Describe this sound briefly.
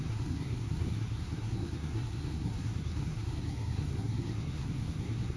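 C3 Corvette V8 idling steadily through used side pipes with built-in mufflers, a very quiet, even exhaust note that the owner takes to mean reverse-flow side pipe mufflers.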